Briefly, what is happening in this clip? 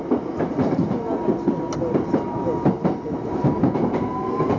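Electric train's traction motors whining under power as it accelerates, the pitch climbing.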